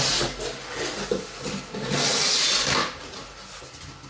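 Cardboard shipping box being opened and rummaged through, with flaps scraping and contents rustling. A short scrape at the start, then a louder one lasting about a second, then quieter handling.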